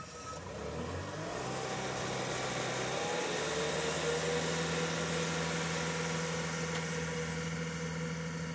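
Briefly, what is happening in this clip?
2014 Bobcat S510 skid steer's diesel engine just after starting.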